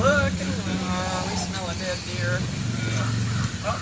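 A person's voice calling out in drawn-out, pitch-bending calls, over a steady low hum.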